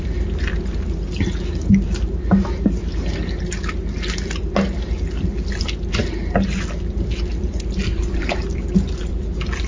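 Wooden spoon stirring a wet mix of diced tomatoes, meat and vegetables in an enamelled braiser: faint, irregular wet squelches and soft clicks of the spoon against the pan, the clearest about four and a half seconds in.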